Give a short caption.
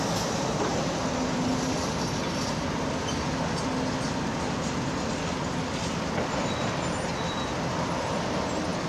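Heavy diesel earthmoving machinery running steadily, most likely the Volvo EC380D excavator's engine working, with a shifting low engine hum and scattered sharp metallic clanks and knocks.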